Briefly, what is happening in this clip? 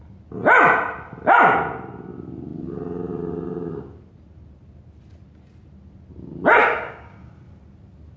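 Australian Shepherd puppy barking at its own reflection in a mirror: about fifteen sharp single barks at irregular intervals.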